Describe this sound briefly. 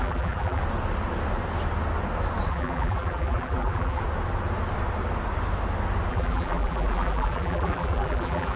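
Outdoor ambience.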